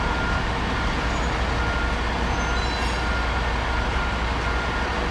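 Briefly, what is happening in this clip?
A squirt fire engine backing up, its engine running steadily and its reversing alarm beeping over and over at an even pace.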